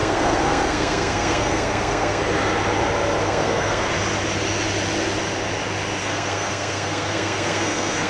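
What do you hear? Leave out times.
MH-65 Dolphin helicopter flying past: a turbine and ducted tail-rotor whine over a regular rotor beat.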